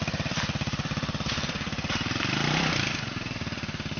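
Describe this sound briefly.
Off-road go-kart's small engine running and revving up and down as it drives a dirt trail, its pitch rising and falling. It grows fainter as the kart moves off.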